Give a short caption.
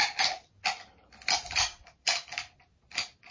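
Inert .303 British rounds being pushed one by one into a steel charger clip: a series of about a dozen sharp metallic clicks, some in quick pairs.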